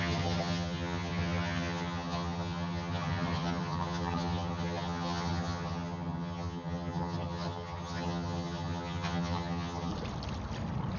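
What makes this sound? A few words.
waves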